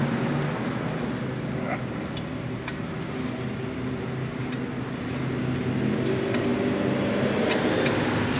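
Steady outdoor insect chirring with a constant high whine, and a few faint light clicks as a brass check valve fitting is turned by hand on a drained air compressor tank.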